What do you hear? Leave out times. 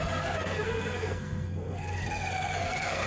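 Motors of an RC model CAT 5110 excavator whining as it slews and digs, the pitch repeatedly rising and falling in swells as the controls are worked.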